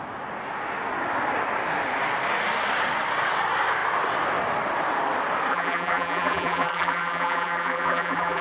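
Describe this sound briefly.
Airbus A340-300 airliner climbing after takeoff, its four CFM56-5C turbofan engines making a steady jet roar.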